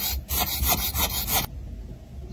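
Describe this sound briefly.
Jet of air hissing from a small blower nozzle, blowing sand grains off a lipstick.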